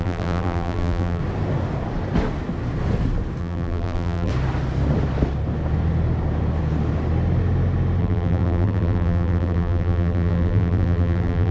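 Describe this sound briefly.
Toyota FJ Cruiser's 4.0-litre V6 running at low speed as the truck drives up a rough dirt forest road.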